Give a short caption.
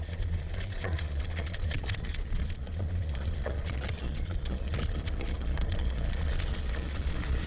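Gravel bike tyres rolling over gravel: a steady crackle of stones under the tyres over a low rumble.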